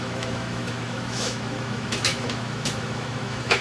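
Steady low electrical hum with a few light, sharp clicks and taps scattered through it.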